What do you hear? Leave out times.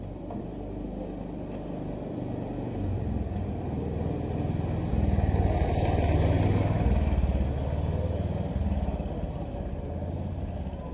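A motor vehicle passing nearby.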